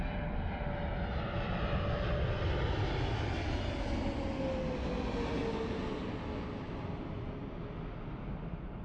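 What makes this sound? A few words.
jet airliner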